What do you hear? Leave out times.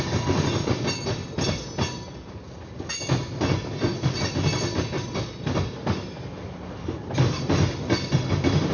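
Loaded crude oil tank cars rolling past, their steel wheels clattering over the rail diamond where the line crosses the CSX tracks.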